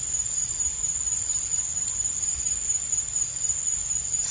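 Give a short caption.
Insects trilling in a steady, high-pitched chorus.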